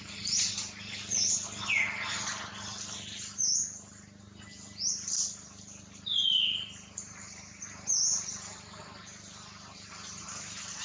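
Birds chirping in the surrounding trees: short high chirps every second or two, with a couple of longer falling whistles, over a faint steady low hum.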